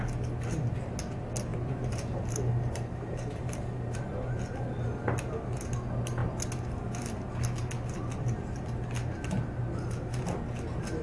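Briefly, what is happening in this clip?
Poker chips clicking together at the table.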